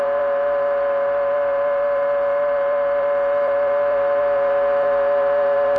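Sustained droning chord of the film's score, many steady tones held without change, fading away near the end. A single sharp click sounds just before the fade.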